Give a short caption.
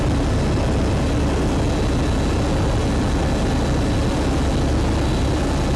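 Helicopter in flight heard from inside the cabin: loud, steady rotor and engine noise with a thin, steady high whine.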